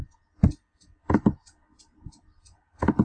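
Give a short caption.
Computer mouse clicking: about ten sharp clicks, irregularly spaced, some in quick pairs.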